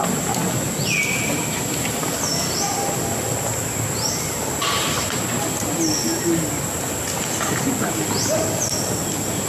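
Outdoor ambience: a steady high insect drone, with about half a dozen short bird chirps that slide in pitch and a few faint clicks.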